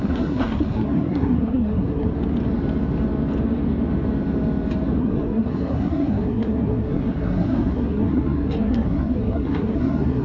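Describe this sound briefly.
Ponsse Buffalo forwarder's diesel engine running steadily.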